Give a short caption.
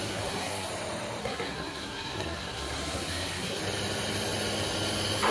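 Diesel engines of a BEML BE1000 hydraulic excavator and a crawler bulldozer running under load, a steady low drone.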